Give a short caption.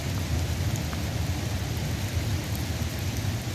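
Steady rain shower falling, an even hiss with a steady low rumble underneath.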